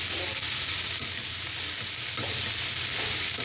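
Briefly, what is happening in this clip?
Shredded chicken, corn, carrot and capsicum sizzling in hot oil in a nonstick frying pan, stirred with a spatula. The frying hiss is steady, with spatula scrapes mixed in, and its level steps up or down abruptly a few times.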